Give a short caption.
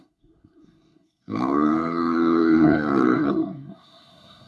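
Bull Cape buffalo bellowing in distress while pinned down by lions.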